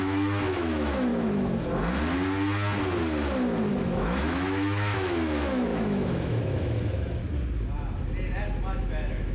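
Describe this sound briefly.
Kawasaki Ninja 650's parallel-twin engine revved repeatedly while the bike stands still, through its aftermarket Two Brothers exhaust, just after a Woolich flash tune.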